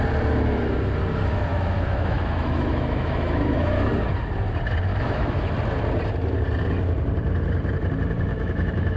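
Off-road vehicle driving fast over sand, its engine running steadily under a dense low rumble of wind on the microphone.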